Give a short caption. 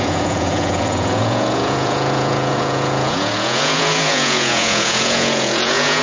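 Open-header V8 of a gasser-style drag car idling loudly with a slightly wavering pitch.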